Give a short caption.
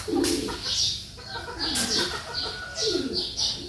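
Birds calling.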